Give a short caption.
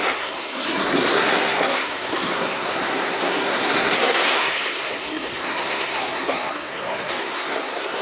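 Small waves breaking and washing over a pebble beach.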